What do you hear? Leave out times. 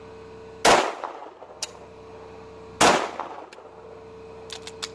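Husqvarna M/40 (Swedish-built Lahti) 9mm pistol firing.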